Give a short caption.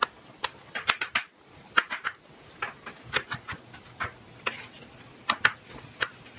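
Chef's knife dicing potatoes on a bamboo cutting board.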